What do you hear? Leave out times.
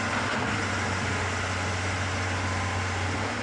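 Komatsu hydraulic excavator's diesel engine running steadily under load while it digs and swings.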